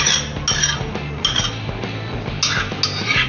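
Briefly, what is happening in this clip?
Metal spoon scraping and clinking against a ceramic bowl and a steel pot as thick cream (malai) is scooped out, in a dozen or so irregular strokes.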